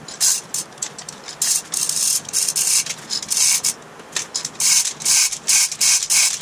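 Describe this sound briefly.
Manual chain hoist being hauled to lift the transmission off the bell housing.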